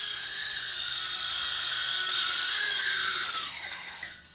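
Inductrix 200 mini quadcopter's motors and propellers whining in flight, growing louder for a few seconds, then falling in pitch and fading near the end as the drone throttles down to land.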